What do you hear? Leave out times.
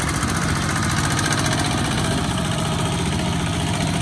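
Single-cylinder diesel engines of two-wheel walking tractors running steadily under load as they pull loaded trailers through deep mud, with a fast, even firing beat.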